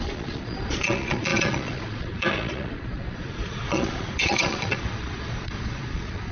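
Metal hand tools clicking and tapping against a rear brake caliper and its brake-pipe fitting: about six sharp metallic clicks at uneven intervals, some in quick pairs.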